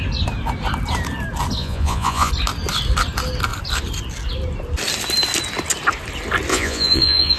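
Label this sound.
bird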